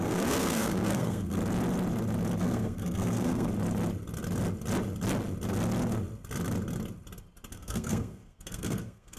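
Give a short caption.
Small-block Chevy V8 of a late model stock race car running loud and steady at idle.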